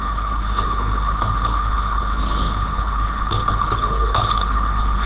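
Sparse keystrokes on a computer keyboard: a few scattered clicks, with a short cluster about three and a half seconds in and a sharper click near four and a half seconds, over a steady background hum.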